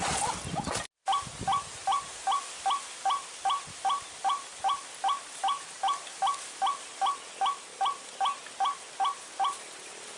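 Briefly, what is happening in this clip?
White-breasted waterhen calling.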